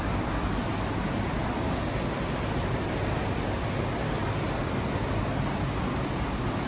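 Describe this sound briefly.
Loud, steady rush of air and turboprop engine drone inside the cargo hold of an HC-130J flying with its rear ramp open.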